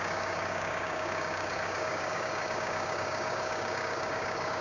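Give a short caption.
John Deere 4066R compact tractor's diesel engine running steadily while the front loader raises and opens a root grapple.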